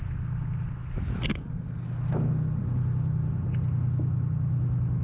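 A boat's engine running with a steady low hum, with wind buffeting the microphone over it. A couple of short scuffing noises come near the middle, and the hum grows a little stronger about halfway through.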